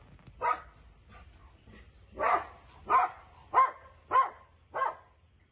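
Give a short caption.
Young kittens mewing: about nine short, separate cries.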